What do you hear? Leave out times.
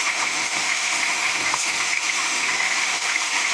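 Soaked chana dal (split chickpeas) deep-frying in hot oil: a steady, vigorous sizzle with fine crackles, the moisture from soaking boiling off in the oil.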